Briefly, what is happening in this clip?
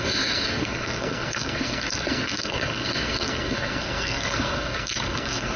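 A person biting into and chewing a rice-studded meatball, with close, wet mouth sounds and scattered sharp clicks.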